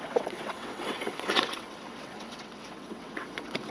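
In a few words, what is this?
knife on wood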